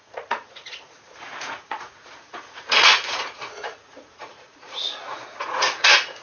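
Irregular metallic clinks and rattles of parts or cable being handled, two louder clatters about three and six seconds in.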